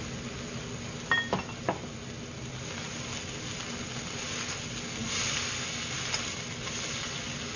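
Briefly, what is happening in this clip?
Bracken fern stems sizzling in oil as they are stir-fried in a nonstick wok and tossed with a wooden spatula.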